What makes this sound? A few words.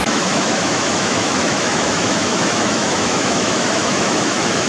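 stream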